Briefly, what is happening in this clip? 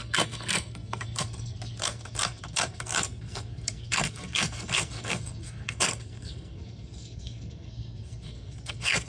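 Small knife cutting and scraping the inside of a notch in a green bamboo pole: irregular runs of sharp cuts and clicks, some in quick clusters.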